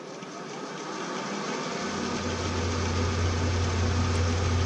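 Bridgeport milling machine spinning a fly cutter in low gear at about 135 rpm, its tool bit set far out. The machine builds up over the first two seconds, then settles into a steady low hum.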